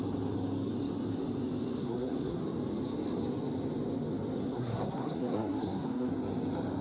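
A pack of modified race cars running together around the oval, their V8 engines a loud, steady drone.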